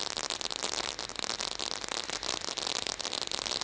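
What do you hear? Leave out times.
A 200 g 'A to Z' firework fountain burning.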